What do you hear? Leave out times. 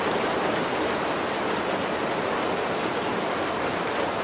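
Steady rain falling, an even hiss of many drops with fine individual drop hits throughout.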